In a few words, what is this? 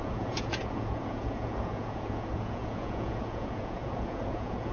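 vehicle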